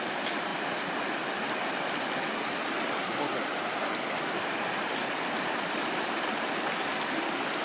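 Fast, shallow mountain stream rushing over stones: a steady, unbroken rush of water.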